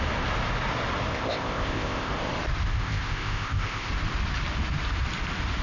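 Wind rumbling on the microphone over a steady rush of outdoor noise, with water sloshing against a concrete edge as a magnet rope is hauled in. The sound thins out about two and a half seconds in.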